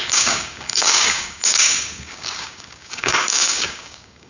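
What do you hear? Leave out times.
Clear glittery slime being squeezed and kneaded by hand, letting out a series of sharp pops and crackles as air trapped in the slime bursts out, about eight in all, each dying away quickly.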